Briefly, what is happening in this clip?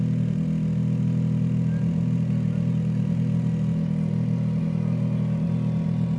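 Compact tractor engine running steadily under load while pulling a homemade crimper.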